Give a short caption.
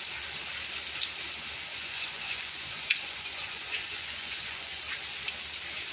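Steady rain falling on a wet brick patio: an even hiss with many small scattered drop ticks.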